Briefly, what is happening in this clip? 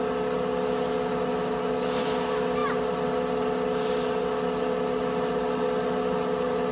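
Cat skid steer's diesel engine running at a steady high speed with a constant hum.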